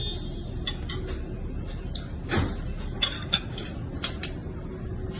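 Metal fork and spoon clinking and scraping against a ceramic plate while eating: a handful of irregular sharp clinks over a steady low hum.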